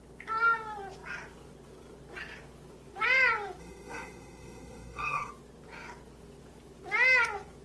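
Bengal cats meowing for cooked chicken treats: four loud, drawn-out meows that rise and fall in pitch, about two seconds apart, with softer meows between them.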